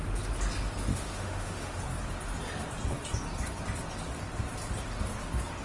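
Paintbrush dabbing wet Mod Podge onto torn book-page paper on a wooden board: faint, irregular soft wet taps and brushing over a low steady hum.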